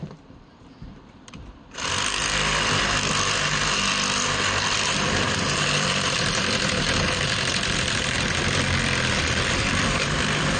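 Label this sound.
reciprocating saw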